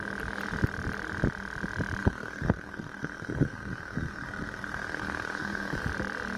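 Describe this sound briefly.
Handling bumps and low rumble on a compact camera's built-in microphone, many short irregular knocks, under a steady high-pitched whine and a fainter low hum.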